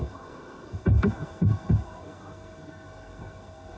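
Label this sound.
knock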